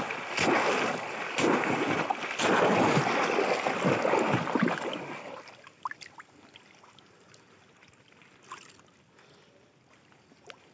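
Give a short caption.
Heavy splashing in shallow muddy water as a bamboo polo fish trap is worked.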